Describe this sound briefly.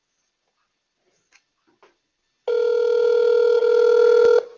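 Telephone ringback tone on an outgoing call.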